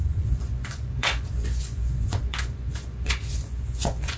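Tarot deck being shuffled in the hands: a faint series of irregular card snaps and taps.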